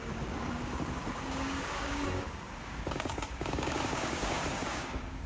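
BMW 440i's turbocharged inline-six accelerating hard at highway speed, its pitch climbing in steps, under heavy wind and road noise. About three seconds in there is a short burst of sharp crackles.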